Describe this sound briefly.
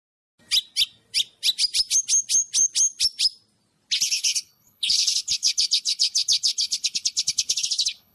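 Caged songbird singing in rolling trills.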